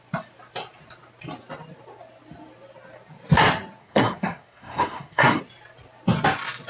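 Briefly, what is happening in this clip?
Intermittent rustling, scraping and light tapping of cardboard and packaging as a jumbo box of hockey cards is opened and its packs handled.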